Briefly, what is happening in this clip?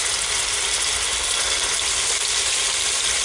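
Ground beef frying in hot oil in a pan.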